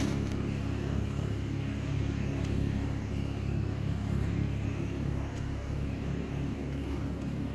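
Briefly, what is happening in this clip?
A shopping cart rolling along a smooth store floor, its wheels making a steady low rumble, picked up by a phone riding on the cart.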